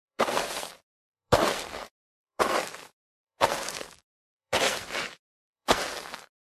Footsteps Mountain Boots Wet Sand Sequence Mono
Footsteps sequence on Wet Sand - Mountain Boots - Walk (x24) // Run (Sequence) // Jump (x5) // Scuff (x7) // Scrape (x6) //
Gear : Rode NTG4+
boot, boots, feet, foley, foot, footstep, footsteps, jump, land, mountain, run, running, sand, scrape, scuff, shoe, shoes, sprint, step, steps, walk, walking, wet